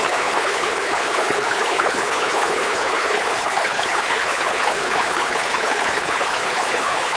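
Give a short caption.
Field recording of rain falling on pavement: a steady, even hiss of drops and trickling water. The low end is filtered away by EQ.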